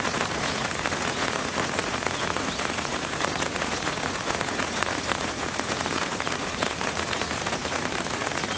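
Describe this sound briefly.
Steady rain pattering down, a continuous hiss of many small drops hitting a surface.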